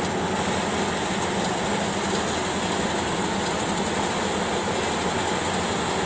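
Fiat 640 tractor's diesel engine working under load, driving a thresher that is being fed dry cut crop. It makes a loud, steady mechanical din of engine and spinning threshing drum without a break.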